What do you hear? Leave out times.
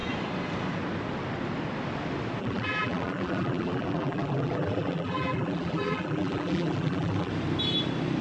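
Road traffic passing steadily, with several short car-horn toots.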